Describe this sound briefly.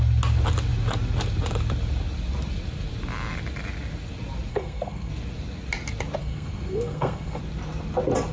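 Seasoned salmon frying in a hot pan.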